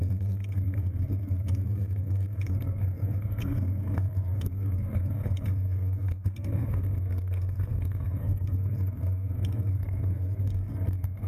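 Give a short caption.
Steady, loud low rumble picked up by a seat-post-mounted GoPro Hero 2 on a moving bicycle in city traffic, with scattered small clicks and rattles.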